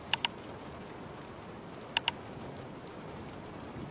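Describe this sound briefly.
Computer mouse double-clicks.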